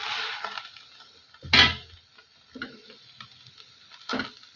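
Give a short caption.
Kitchen work at a non-stick pan on a gas stove: a scattering of sharp knocks and clatters of the pan and utensils.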